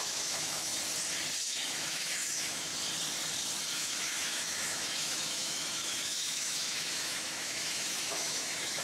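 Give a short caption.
Steady hiss of escaping steam from Victorian Railways J class steam locomotive J549, with a few brief louder surges.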